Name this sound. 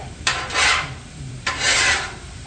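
spatula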